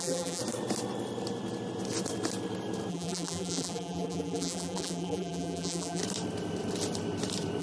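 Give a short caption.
Double-sided tape being pulled from the roll and pressed in strips onto a plastic-wrapped styrofoam tray: scattered crinkles and sharp ticks of tape and plastic wrap, over a faint steady hum.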